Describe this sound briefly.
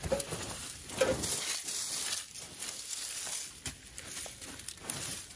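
A wooden stick jabbing and scraping into dry earth.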